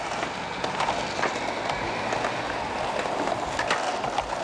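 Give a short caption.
Skateboard wheels rolling on rough concrete, a steady rolling noise broken by frequent sharp clacks of the board popping, landing and slapping the ground.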